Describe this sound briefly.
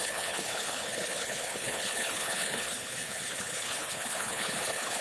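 A small forest stream rushing over rocks, a steady hissing wash of water.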